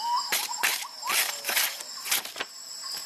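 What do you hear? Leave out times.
Crickets chirping steadily in a fast even pulse, with a few short warbling calls now and then.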